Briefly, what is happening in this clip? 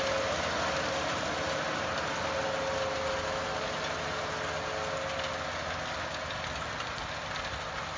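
Large farm tractor's diesel engine running steadily under load while pulling a cultivator, a broad rushing noise over a low hum.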